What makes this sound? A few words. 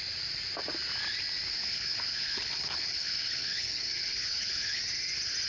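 cicadas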